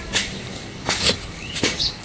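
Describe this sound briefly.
Irregular knocks, clicks and rustles from a phone being handled with a finger over it, with birds chirping faintly in the background.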